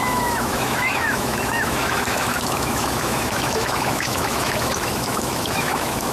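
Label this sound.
lapping water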